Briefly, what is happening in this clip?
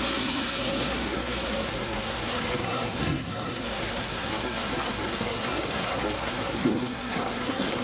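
Toshiba BTD13 CNC horizontal boring mill running: a loud, steady machine drone with a high whine.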